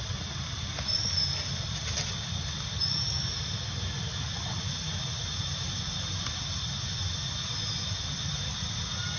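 Steady outdoor forest ambience: a constant high hum over a low rumble, with a few short high chirps, two of them about two seconds apart near the start.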